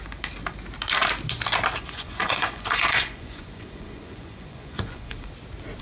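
Crinkling and rustling of craft rhinestones and their backing sheet being handled by fingers, in two short bursts in the first half with a few light clicks, then quiet handling.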